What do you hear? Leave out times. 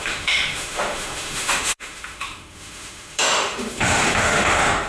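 Irregular knocks and clatter of hand tools and discs being handled on a granite countertop, with no grinder running.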